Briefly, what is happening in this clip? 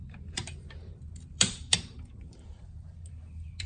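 Socket ratchet clicking in quick runs as the connecting-rod cap bolts of a Yanmar 3JH3E marine diesel are run down.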